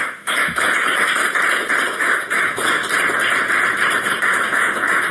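Many camera shutters firing: a few separate clicks at first, then a dense, continuous clatter of rapid clicks.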